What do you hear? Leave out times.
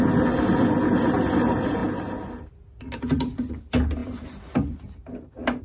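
Mini lathe running with a steady whine of several tones as a carbide-insert tool faces and turns aluminium bar stock.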